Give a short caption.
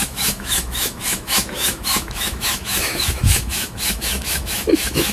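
Hand air pump inflating a 65 cm gym ball.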